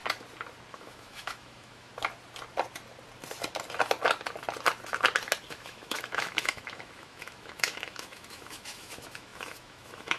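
Foil MRE retort pouch crinkling and crackling as it is squeezed to push spaghetti in meat sauce out onto a stainless steel tray. The crackles are scattered, busiest in the middle.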